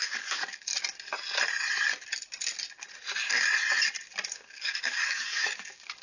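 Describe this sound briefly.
Plastic bottle being sliced into a thin strip by a Swiss Army knife blade set through a bottle cap, a scratchy, crackling rasp as the plastic is pulled past the blade.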